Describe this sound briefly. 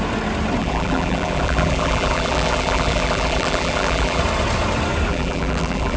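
Freshly overhauled 5.3 L L83 V8 in a 2014 Chevrolet Silverado 1500 idling steadily. Its cylinder deactivation is deleted with a DOD-delete camshaft, so it runs on all eight cylinders.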